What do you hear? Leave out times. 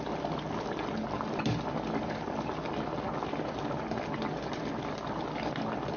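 Pork shoulder and vegetables in gravy bubbling in an enamel roasting pan: a steady simmer peppered with many small pops.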